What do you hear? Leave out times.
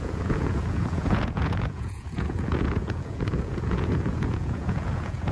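Heavy wind rush buffeting the microphone on a Bajaj Pulsar 220 motorcycle riding at highway speed, a low rumble that swells and dips unevenly.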